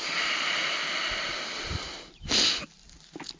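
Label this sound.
fishing net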